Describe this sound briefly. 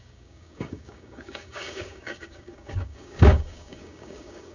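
Cardboard box packaging being handled and set down on a wooden table: a scattering of soft knocks and thumps.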